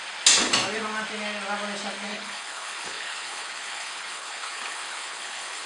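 Spaghetti sizzling in a non-stick frying pan of hot garlic oil, with a loud, brief clatter about half a second in as it is worked in the pan.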